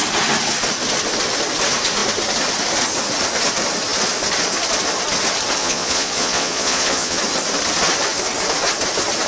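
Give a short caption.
Washing machine with a brick tumbling in its drum: a steady motor whine under rapid, hard banging.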